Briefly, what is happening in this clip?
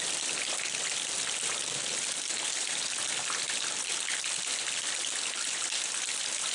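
Steady heavy rain during a thunderstorm, with individual drops ticking throughout.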